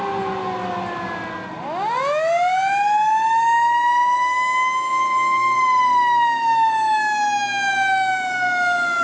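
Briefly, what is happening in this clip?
Fire truck siren falling in pitch.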